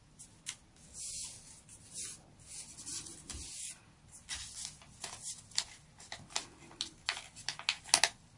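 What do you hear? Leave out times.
A sheet of origami colour paper being handled by hand, opened out, pressed and creased: faint, irregular rustling and scraping.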